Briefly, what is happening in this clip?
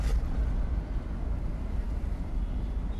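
Steady low rumble of a manual car's engine and tyres heard from inside the cabin while driving.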